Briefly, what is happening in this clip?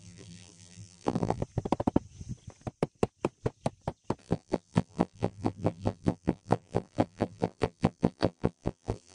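Hammer blows on the wooden planking of a boat hull: a short flurry of knocks.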